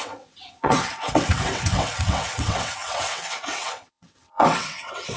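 Thick maalpua batter being stirred fast in a steel bowl: a soft scraping of quick rhythmic strokes, mixing it smooth with no lumps. The stirring pauses briefly about three and a half seconds in and starts again with a sharp tap, the loudest sound.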